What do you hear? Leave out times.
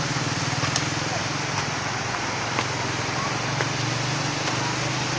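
A small engine running steadily, a low drone with a fast even pulse, under faint background voices.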